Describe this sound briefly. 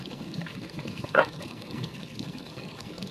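Aluminium cooking pot being handled.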